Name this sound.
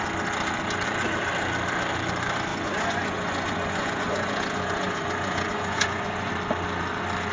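pipe threader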